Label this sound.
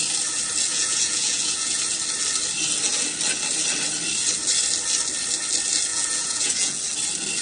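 garden hose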